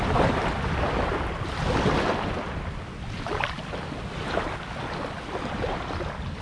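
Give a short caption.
Small lagoon waves washing up onto sand at the water's edge and drawing back, in repeated rising and falling washes.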